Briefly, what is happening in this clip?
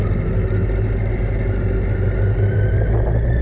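Yamaha XJ900 motorcycle's inline-four engine running under way at speed.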